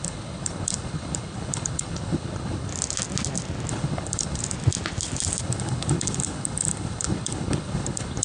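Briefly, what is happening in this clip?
Freshly lit tinder of dry grass and twigs crackling as it catches, with many irregular sharp pops and snaps.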